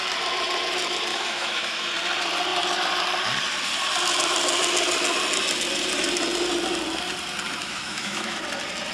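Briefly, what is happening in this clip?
N gauge model tank locomotive running along the track.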